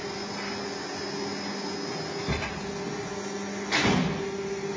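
Double-side auto-feeding box cutting press running with a steady motor hum. There is a light knock about two and a half seconds in, then a loud thud with a burst of hiss about four seconds in as the feed table carries the cardboard sheet under the press head for a cut.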